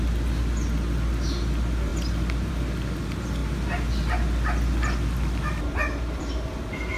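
Cat chewing and crunching fried fish, with a steady low outdoor rumble underneath and a cluster of short, sharp sounds in the middle.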